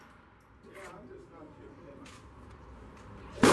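Phoenix HP22A .22 LR pistol fired twice in quick succession near the end, each shot ringing out with a long echo in the indoor range. Before that, the echo of the previous shots dies away.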